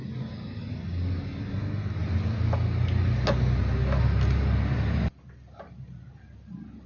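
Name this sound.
motor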